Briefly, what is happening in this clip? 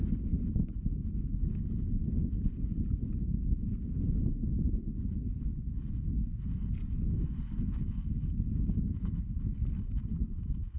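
Wind buffeting the handlebar-mounted GoPro's microphone: a loud, continuous low rumble that surges and dips unevenly.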